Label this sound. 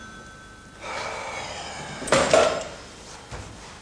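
telephone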